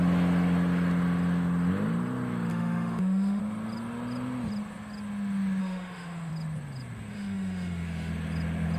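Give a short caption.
Mitsubishi Lancer Evolution X's turbocharged 2.0-litre four-cylinder heard through a Buschur Racing 3-inch stainless catback exhaust with the quiet muffler, in drive-bys. The exhaust note rises and falls several times as the car accelerates and goes past.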